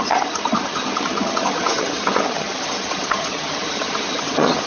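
Backgammon checkers and dice clacking on a wooden board in a few sharp, separate clicks. The loudest comes about a third of a second in and another near the end, over a steady hiss.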